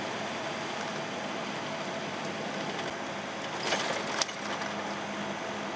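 Volvo truck's diesel engine and road noise heard from inside the cab while driving, a steady hum. A short rattle ending in a sharp click comes about four seconds in.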